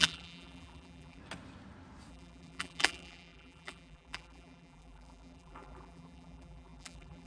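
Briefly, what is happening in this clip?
Scattered clicks and knocks of metal parts as the strip guides of a compact metal-strip slitting machine are handled and adjusted.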